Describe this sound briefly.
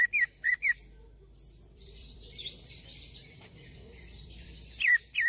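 Green leafbird (cucak ijo) singing: bursts of rapid, repeated down-slurred whistles, each burst a few notes long, mixed with scratchy chattering.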